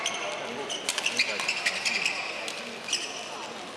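Badminton hall sounds: court shoes squeaking in many short high chirps on the court mats, with sharp clicks of rackets hitting shuttlecocks, under voices.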